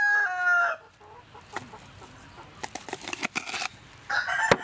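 A rooster crowing: one crow holds and then falls away, ending about a second in, and another begins near the end. A few light clicks and knocks sound in between.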